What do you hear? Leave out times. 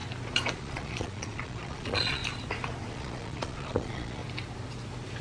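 A person eating a forkful of rice and chicken: faint chewing and mouth sounds with a few small clicks, over a steady low hum.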